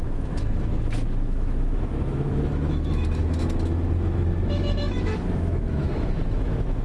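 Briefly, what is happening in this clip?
Engine and road noise inside the cabin of a moving Toyota car: a steady low rumble with a few light knocks.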